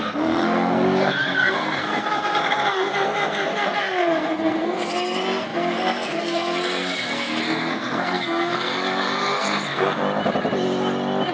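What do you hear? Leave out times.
V8-engined BMW E30 spinning: the engine is held at high revs that rise and dip, over continuous tyre squeal as the car does donuts.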